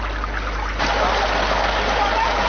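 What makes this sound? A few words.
stream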